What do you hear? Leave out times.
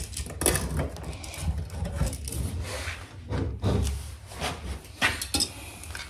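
Irregular clicks, knocks and rubbing as a plastic wall receptacle and its box extender frame are handled and pushed into place in the electrical box.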